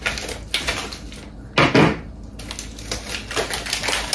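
Scissors cutting and plastic mochi packaging crinkling as the package is opened and a wrapped mochi is unwrapped: a run of small clicks and rustles, with a louder handling noise about two seconds in.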